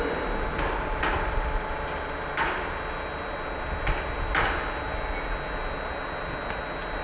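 Laboratory vacuum planetary mixer running with a steady mechanical hum and low rumble, with five sharp metallic clinks at uneven intervals in the first five seconds.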